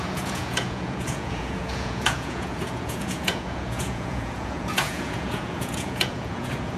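DPP-80 flat-plate blister packing machine running on Alu-Alu foil: a steady drive hum with a sharp metallic clack about once every second and a half as the machine cycles.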